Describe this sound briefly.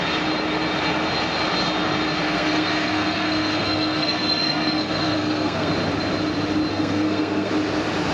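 Airbus A300-600R's twin turbofan jet engines running at low taxi thrust as the airliner taxis.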